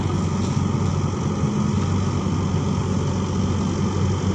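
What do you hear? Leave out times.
Crawler excavator's diesel engine running steadily, with several sharp metal clanks from the steel track links and bucket while the thrown track is being refitted.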